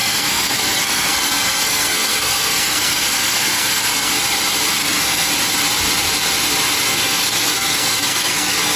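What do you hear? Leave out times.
Homemade circular-saw sawmill running steadily.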